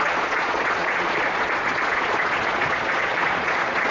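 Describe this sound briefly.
Concert hall audience applauding: a dense, steady patter of many hands clapping.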